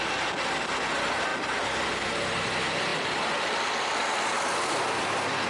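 Aso Boy diesel train (KiHa 183 series railcars) passing close by at low speed with a steady, loud running noise of engines and wheels. Its deep hum drops away about two and a half seconds in.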